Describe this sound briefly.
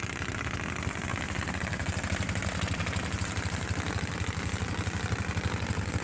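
Wooden engine boat's motor running steadily, with water rushing along the hull.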